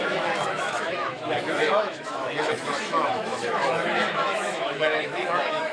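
Only speech: close conversation between men, over the overlapping chatter of a crowded room.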